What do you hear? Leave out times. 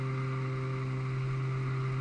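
The ST Models Discovery RC plane's motor and propeller, heard from on board, running steadily at one pitch with wind rushing over the airframe.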